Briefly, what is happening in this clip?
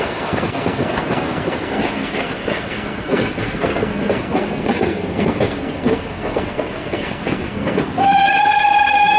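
Pt47 steam locomotive hauling a passenger train: steady running noise with the wheels clicking over rail joints.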